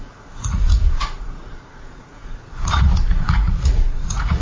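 Scattered computer mouse clicks, several in a row early on and again near the end, with a quiet stretch between.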